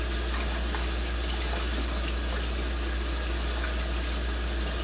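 Kitchen tap running steadily into the sink while raw chicken gizzards are rinsed and picked clean by hand under the water.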